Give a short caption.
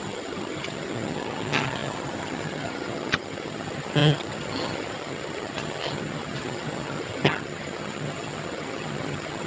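Shallow stream water flowing steadily.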